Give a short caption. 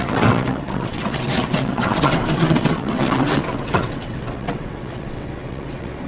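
Autocar ACX garbage truck with a McNeilus rear-load body running, with frequent sharp metal bangs and clatter over the steady engine noise.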